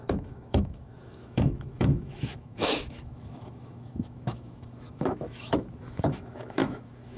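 Plastic interior trim panels being pushed and knocked into their clips by hand: a string of sharp, separate knocks and clicks, with a short scraping rush about two and a half seconds in.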